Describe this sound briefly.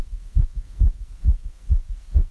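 A person's heartbeat recovering after exercise: a steady, even run of low thumps.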